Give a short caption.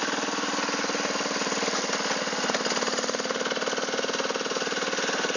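Miniature Terrier ride-on locomotive running steadily along the track, heard close up from the driver's seat: an even, continuous engine drone.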